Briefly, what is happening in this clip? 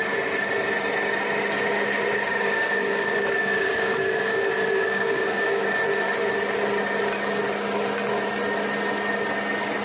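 Electric meat grinder running steadily as raw meat is fed in and minced, its motor whining with a pitch that wavers slightly.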